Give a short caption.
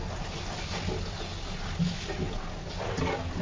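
A puri deep-frying in hot oil in a kadhai: steady sizzling and bubbling as the puri goes into the oil.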